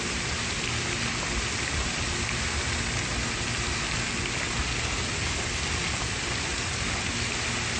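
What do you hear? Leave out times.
Steady splashing hiss of a pond fountain's spray falling back onto the water surface.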